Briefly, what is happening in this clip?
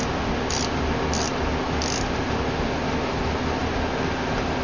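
Ratchet wrench tightening a bolt in strokes.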